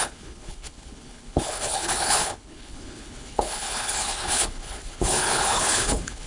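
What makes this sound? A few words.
rubbing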